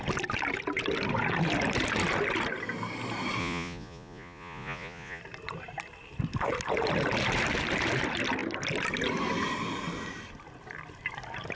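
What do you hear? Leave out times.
Scuba diver breathing through a regulator underwater.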